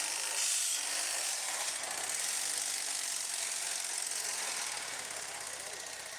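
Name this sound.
engine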